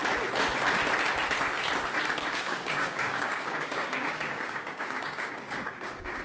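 Audience applauding at the close of a speech: dense clapping that is loudest at first and slowly dies away.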